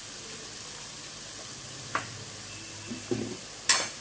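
Onions and chilli paste frying gently in a non-stick pan on low flame: a faint steady sizzle, with a light click about halfway through, a few soft knocks and a sharper click a little before the end.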